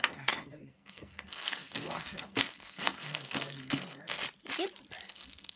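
Clear plastic packaging bag crinkling as it is handled and pulled open, a dense run of crackles starting about half a second in.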